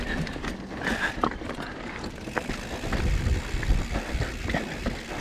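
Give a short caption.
Mountain bike riding over rough, rocky trail: a steady rush of tyres on dirt and rock, with many small knocks and rattles from the bike throughout.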